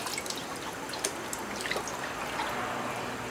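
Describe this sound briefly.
Watery clay slurry trickling and dripping in the settling pits, with scattered small drips.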